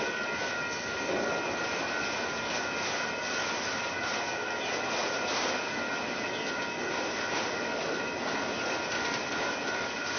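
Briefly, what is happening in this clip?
Autorack freight cars of a manifest train rolling past on the rails: a continuous rumble and rattle with scattered wheel clicks. A steady high-pitched whine runs throughout.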